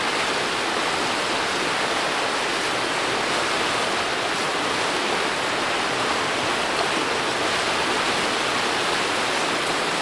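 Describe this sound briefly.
River water rushing steadily, an even hiss of flowing water.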